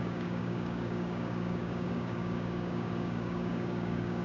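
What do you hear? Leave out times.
Steady machine hum of a running appliance in a small room.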